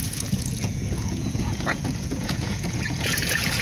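Mallard ducklings peeping faintly over a steady low rumble of wind and water, with one short sharp sound about two seconds in.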